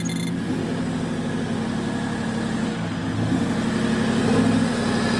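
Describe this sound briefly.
Toyota LandCruiser's diesel engine running at low revs as it crawls over a rough off-road track towing a camper trailer. The engine note shifts a few times with throttle and grows a little louder as the vehicle comes closer.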